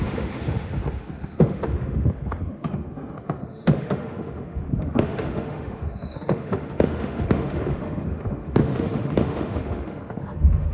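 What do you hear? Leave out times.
Fireworks and firecrackers going off in a continuous barrage of sharp bangs and crackle, with many high whistles from whistling rockets that fall in pitch.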